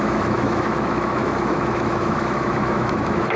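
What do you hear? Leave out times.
Sailboat's inboard auxiliary engine running steadily at low speed, a constant drone under the boat.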